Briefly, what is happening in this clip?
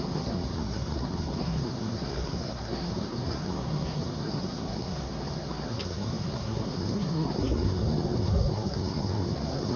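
Outdoor ambience: a steady high-pitched insect drone over a low rumble, with a few faint short chirps.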